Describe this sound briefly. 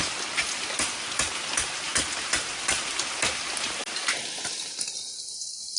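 A machete chopping bamboo.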